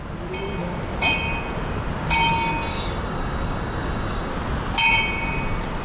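A small metal bell struck five times at uneven intervals, each strike ringing clearly for a moment before dying away.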